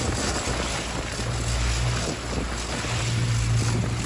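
Mercury outboard motor running steadily with the boat under way, a low hum under wind buffeting the microphone and the rush of water in the wake.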